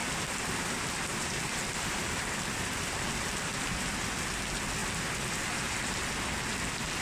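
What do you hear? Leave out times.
Heavy rain falling on a wet street, a steady hiss of rain and splashing.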